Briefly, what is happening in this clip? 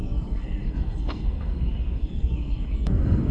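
Outdoor wind rumbling on the microphone, with a few faint high chirps.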